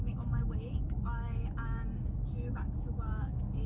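A woman talking inside a moving car's cabin, over steady low road and engine rumble.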